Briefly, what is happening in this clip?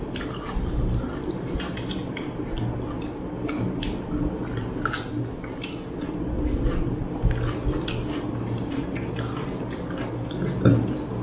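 Close-miked eating with the hands: chewing and biting, with fingers mixing rice and curry and light clinks of glass plates and bowls.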